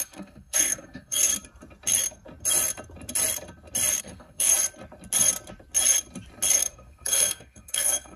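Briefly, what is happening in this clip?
Hand ratchet wrench turning a propeller nut onto an outboard's prop shaft.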